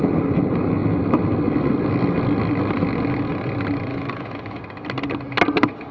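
Bicycle riding along on asphalt: wind rushing on the bike-mounted camera's microphone, with tyre noise. It eases off as the bike slows over the last few seconds, and a few sharp clicks and knocks come near the end.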